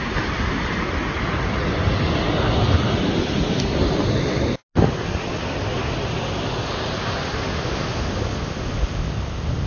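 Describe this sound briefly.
Ocean surf breaking and washing up the beach, with wind buffeting the microphone.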